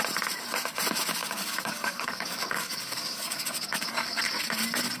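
A paper towel with cooking oil wiped and rubbed over a clear plastic gelatin mold, giving a quiet, irregular run of small clicks and crinkles from the paper against the plastic.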